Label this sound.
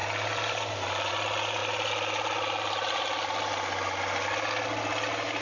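truck engine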